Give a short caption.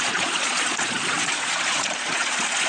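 Water rushing and splashing against the hulls of a kayak and a plastic-barrel pontoon boat moving side by side, with many small sharp splashes and a steady low hum from the boat's electric trolling motor.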